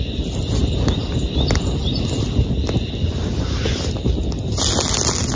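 Wood fire burning in an open fire pit, with scattered small crackles and pops over a low rumble of flames. A brief louder rustling hiss about four and a half seconds in.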